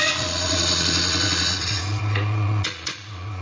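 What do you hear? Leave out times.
Wood lathe running while a turning tool cuts into the spinning end grain of the blank, hollowing its core: a steady hum with the hiss of cutting.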